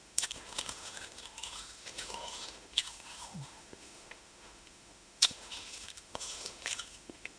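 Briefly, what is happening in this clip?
Close-miked biting and chewing of packed real snow from a snowball.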